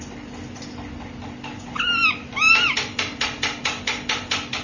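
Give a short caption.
Rose-ringed parakeet giving short screeching calls that rise and fall in pitch.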